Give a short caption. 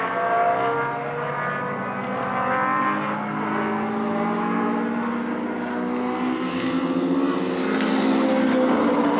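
Cars lapping a road-racing circuit, their engines revving up and down as they come past one after another.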